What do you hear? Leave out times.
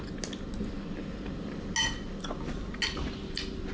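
Metal spoon clinking against a dish while eating: about four light clinks.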